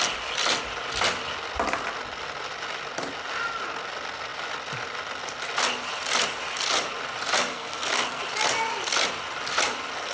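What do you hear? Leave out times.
Battery-powered booster motors of a Hot Wheels figure-eight crash track set whirring steadily.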